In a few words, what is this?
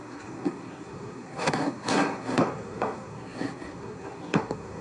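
cable pulling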